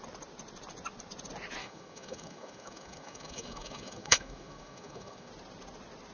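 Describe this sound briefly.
Sanguine (red chalk) pencil hatching on paper.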